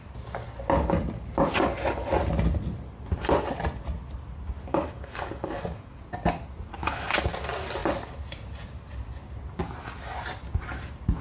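Soaked chickpeas and then fresh parsley leaves being put by hand into a stainless steel mixer-grinder jar: faint, irregular clicks and rustles against the steel.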